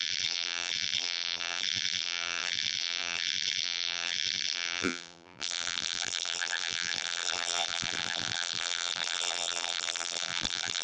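Locusts rattling in a steady pulse, about two pulses a second. After a short break about five seconds in, a dense steady rustling with many small clicks takes over, from a flock of feral pigeons feeding on grass.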